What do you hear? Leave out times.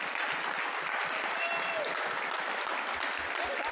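Audience applauding.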